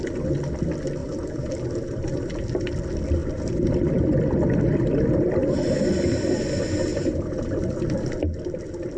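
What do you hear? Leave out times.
Underwater sound of a scuba diver breathing through a regulator.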